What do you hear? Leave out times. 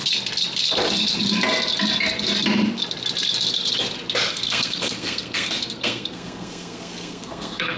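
Kitchen clatter from baking work: containers and utensils rattling and knocking.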